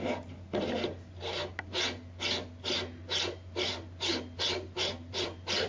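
An astro camera being screwed by hand onto the threaded front end of a Celestron RASA 8 astrograph, twisted again and again. Each twist gives a short rasping scrape, about thirteen in a row at two or three a second.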